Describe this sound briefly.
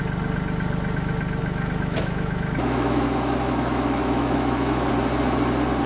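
Summit TX25 compact tractor engine running at a low idle.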